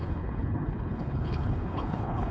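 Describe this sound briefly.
Steady low outdoor rumble, with a few faint clicks and scrapes as a gloved hand handles a muck-caked metal car part pulled up by a magnet.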